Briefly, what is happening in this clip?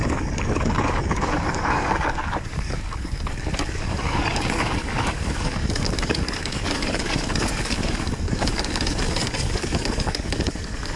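Mountain bike descending a dirt and gravel trail: a steady low rumble of wind on the chest-mounted camera's microphone and knobby tyres on the ground, with frequent knocks and rattles from the bike over bumps.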